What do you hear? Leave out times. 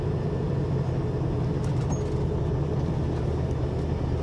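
MAN KAT1 truck's diesel engine running steadily at low speed, heard from inside the cab.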